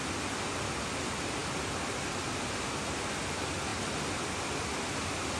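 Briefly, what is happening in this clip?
Heavy rain falling on a tin roof: a steady, dense hiss.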